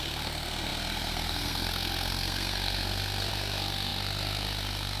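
Tractor engine running steadily as the tractor ploughs a flooded paddy field on cage wheels.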